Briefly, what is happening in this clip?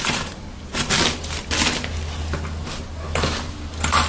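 Hands tossing and squeezing shredded cabbage and potato with flour in a steel bowl, giving faint, irregular rustling and crinkling. A steady low hum runs underneath.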